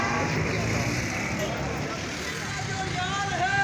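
Crowd noise of a marching street protest: a steady din of many people and street traffic, with voices calling out loudly in the last second or so.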